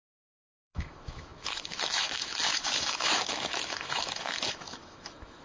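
Foil wrapper of a Bowman Draft baseball card pack being torn open and crinkled by hand. It starts about half a second in as a dense run of sharp crackles, loudest around the middle, then dies away to a faint hiss.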